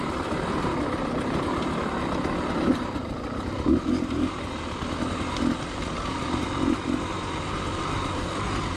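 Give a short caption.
Enduro dirt bike engine running as it is ridden over rocky singletrack, the throttle rising and falling in short surges.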